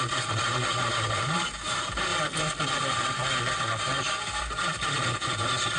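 Car FM radio tuned to 108.0 MHz, playing through the car's speakers: a low tone that wavers in pitch over steady hiss.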